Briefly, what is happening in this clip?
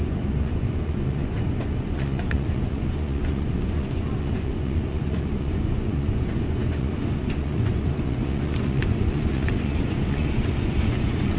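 Cabin sound of an Airbus A350-900 on final approach: steady engine and airflow noise.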